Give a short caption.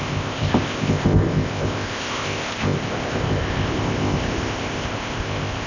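Seawater surging and splashing against a concrete seawall, a steady rush of churning waves close to the microphone.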